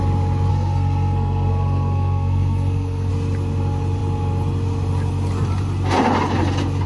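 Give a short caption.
Heavy diesel machinery engine running steadily.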